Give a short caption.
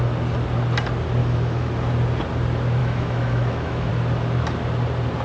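Steady low mechanical hum with an even noisy hiss over it, and a few faint clicks as the plastic and metal parts of the box are handled.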